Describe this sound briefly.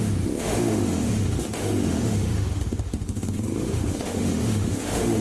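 Dirt bike engine breathing through a Radamel Racing TK1 aftermarket exhaust, revved repeatedly in short throttle blips, the pitch rising and falling back to idle each time. It is loud, as the new exhaust is tested.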